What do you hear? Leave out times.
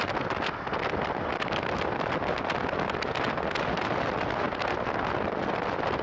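Wind buffeting the microphone at the window of a moving car, over the car's road noise.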